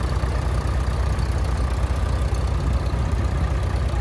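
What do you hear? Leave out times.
1984 Case IH 485 tractor's diesel engine idling steadily with an even low pulse.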